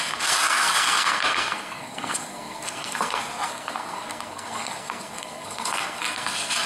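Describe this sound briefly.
Paper pages of a hand-sewn notebook rustling and shifting as the signatures are handled and linen thread is drawn through the sewing holes: a string of short, soft rustles.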